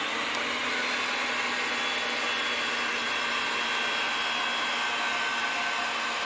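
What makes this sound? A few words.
pipe threading machine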